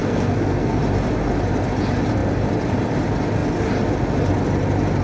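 Steady drone of garment-factory machinery: a constant low hum with dense rumble beneath, unchanging throughout.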